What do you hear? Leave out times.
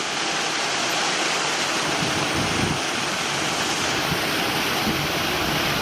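Water rushing and splashing steadily into the polar bear pool, a continuous churning rush.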